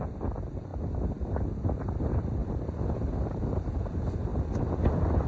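Strong wind buffeting the microphone over the rush of storm surf, a loud, uneven roar without a break.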